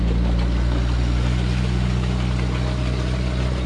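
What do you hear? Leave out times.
Sherp amphibious ATV's diesel engine working under load as the machine wades through water, its big tyres churning and splashing.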